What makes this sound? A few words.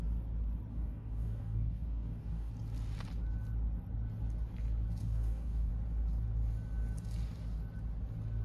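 cat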